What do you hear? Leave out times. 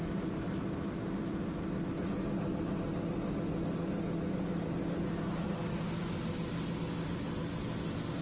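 Large diesel farm machine engine running steadily under load, a constant hum with a faint high whine over it.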